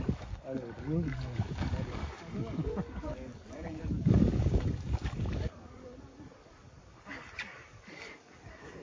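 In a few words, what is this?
air blower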